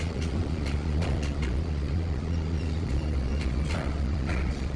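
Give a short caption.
Diesel engine of a Mercedes-Benz OH 1526 bus running low and steady as the bus creeps forward toward a ferry loading ramp, with several sharp clicks and knocks scattered over it.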